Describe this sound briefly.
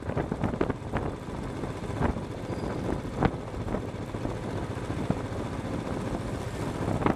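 Road vehicle on the move.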